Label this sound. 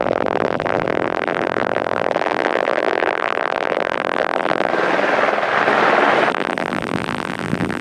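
engine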